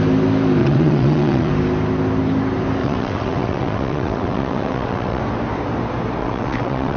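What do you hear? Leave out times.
Road traffic noise.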